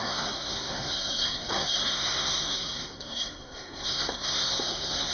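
Child-size metal shopping cart rolling over a hard store floor, its small casters giving a continuous rattling hiss, with a knock about one and a half seconds in.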